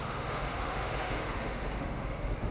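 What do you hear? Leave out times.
Heavy vehicle engines running steadily.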